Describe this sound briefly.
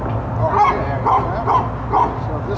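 A dog barking in short, sharp barks.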